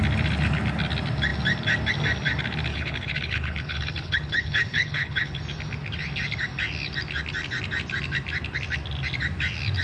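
Swiftlets chirping: repeated runs of quick, high twittering chirps, several a second, each run about a second long, over a steady low hum.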